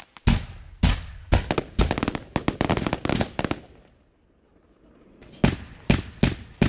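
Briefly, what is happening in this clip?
Firework battery (cake) firing from the ground.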